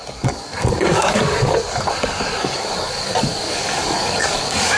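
Knocks and rustles of handling in a small boat while an angler holds a freshly caught black bass, loudest in the first two seconds. A few short chirps come near the end.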